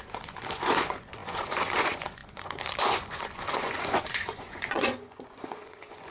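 Plastic packaging crinkling in several short bursts as it is handled, loudest at the start and about four and a half seconds in.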